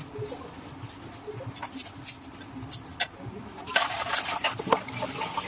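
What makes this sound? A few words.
frying food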